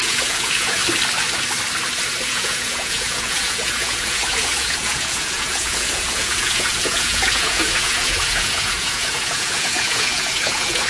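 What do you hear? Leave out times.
Spray of water from a hose nozzle pattering steadily onto a metal engine valve cover and the wire rack beneath it. The water is heating the part, which is painted with heat-changing thermochromic paint.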